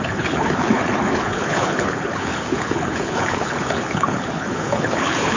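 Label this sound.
lake waves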